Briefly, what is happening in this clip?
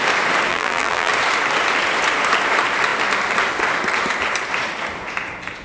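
Audience applauding.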